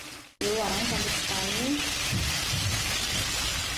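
Flour-coated chicken pieces deep-frying in hot oil in a wok, with a steady sizzle. It fades out and drops to silence for a moment about half a second in, then comes straight back.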